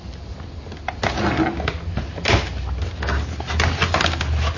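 A plastic toy playset being worked out of its cardboard box: rustling and scraping of cardboard and plastic packaging, with a few sharp clicks and knocks, the loudest about two and a half seconds in.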